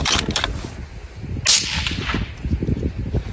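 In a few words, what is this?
rifle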